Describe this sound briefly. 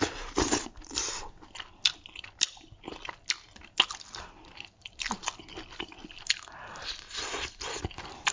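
Close-miked eating with the hands: wet chewing, lip smacks and bites into a soup-covered piece of meat, making many short sharp clicks throughout.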